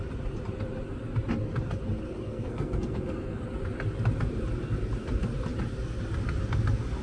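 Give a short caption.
Miniature railway train running along the track: a steady low rumble with scattered light clicks.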